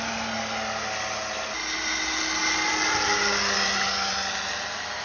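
Electric RC model plane's brushless outrunner motor (Turnigy 35-30C 1100kv) spinning an APC 11x5.5 propeller in flight, a steady whine. The pitch shifts abruptly about two seconds in, and the sound grows louder for a moment a little past the middle as the plane passes low.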